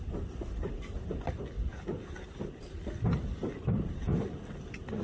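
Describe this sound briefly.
Distant aerial fireworks bursting: a series of low booms.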